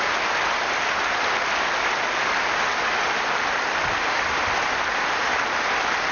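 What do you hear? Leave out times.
A large audience applauding steadily, with the clapping starting abruptly and holding at an even level.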